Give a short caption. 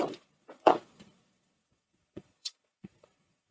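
A few short knocks and clatters at a cast-iron pot as the remaining chopped onions are tipped in.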